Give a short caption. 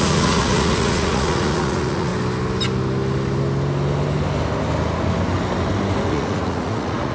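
Hyundai i20 N prototype's turbocharged four-cylinder engine and exhaust as the car pulls away, the engine note rising slowly as it gains speed, over tyre and road noise.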